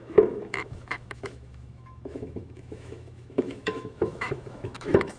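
Exhaust muffler and metal bike parts clinking, tapping and rattling in irregular knocks as the muffler is handled and offered up against a dirt bike's frame. There is a brief metallic ring once or twice.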